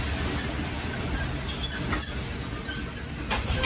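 Steady low rumble of a passenger train rolling slowly along a station platform, heard from a carriage window, with a faint high squeal about halfway through. Voices come in near the end.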